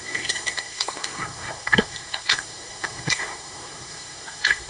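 A few faint, scattered clicks and light taps from handling a small toy RC helicopter and its transmitter, the helicopter being set down on a tabletop.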